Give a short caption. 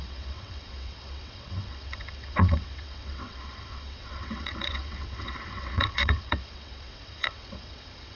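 Low rumble of wind and handling noise on a rifle-mounted camera.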